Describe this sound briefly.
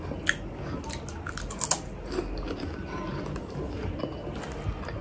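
A person chewing popcorn with the mouth closed: faint, irregular crunching, with a few louder crunches.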